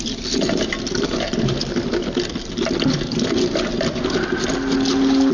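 Free-jazz quartet playing very quietly with extended techniques: a sparse scatter of soft clicks and taps, with low pitched pops among them. Near the end a low held note comes in.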